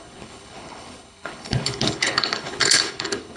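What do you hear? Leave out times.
Hand turning tool cutting a spinning ash blank on a wood lathe: a loud scraping hiss in two runs.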